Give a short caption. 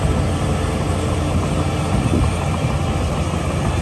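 Heavy dump truck's diesel engine running as it backs up.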